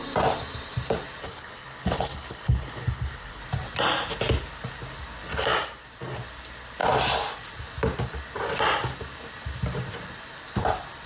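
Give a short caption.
Chef's knife cutting a peeled potato on a bamboo chopping board: scattered knocks as the blade meets the board.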